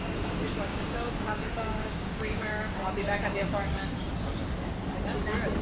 coffee on the square
Captation : ZOOM H6
Euskadi, España